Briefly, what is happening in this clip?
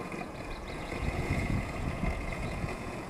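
Worx Landroid robotic lawnmower driving across the grass back to its charging base, its electric motors giving a steady faint whine.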